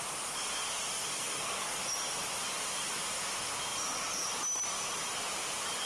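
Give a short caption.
PALI PEPA 30/30/8 rinser-filler-capper triblock running at 5000 bottles an hour, filling beer into glass bottles: a loud, steady machine noise with hiss, and short high ticks now and then.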